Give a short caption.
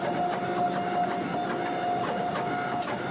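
Hydraulic forging press running, its pump giving a steady whine with faint ticks and crackles, as the dies squeeze a hot Damascus billet.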